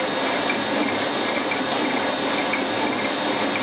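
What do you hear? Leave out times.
Horizontal flow-wrapping (pillow-pack) machine running steadily as sachets feed through it: a continuous, even mechanical noise from its drive and sealing mechanism.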